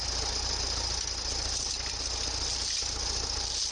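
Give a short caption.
Engine of a tracked machine running steadily under load with a deep rumble.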